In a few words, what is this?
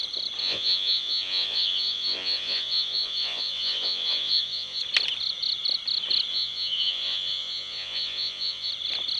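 crickets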